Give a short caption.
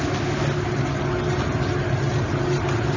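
Dried-chili stem-cutting machine line running: a loud, steady machinery drone with a constant hum, with a few brief rattles now and then.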